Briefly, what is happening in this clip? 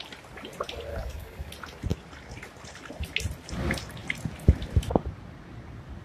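Water dripping irregularly from rain-soaked trees after a storm, in many short ticks, with a few dull knocks among them.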